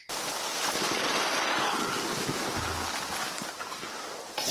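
A mass of foam Nerf darts pouring into a suitcase: a dense pattering cascade, loudest about a second in, that slowly tails off, with a sharp knock near the end.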